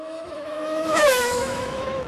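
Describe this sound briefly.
A white BMW X5 SUV's engine grows louder and rises slowly in pitch as it speeds toward the camera on a dirt road.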